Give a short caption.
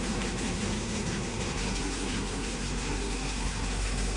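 LS V8 engine of a pickup truck running steadily near idle at low speed.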